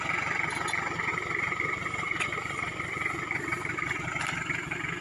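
Pickup truck's engine idling steadily, with a couple of light knocks.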